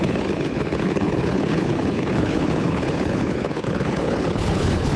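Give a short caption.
Daytime fireworks going off in a dense, continuous crackle.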